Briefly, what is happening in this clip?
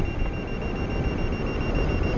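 Wind rushing over the microphone of a Veteran Sherman electric unicycle ridden at high speed.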